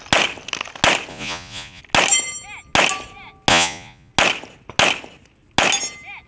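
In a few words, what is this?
pistol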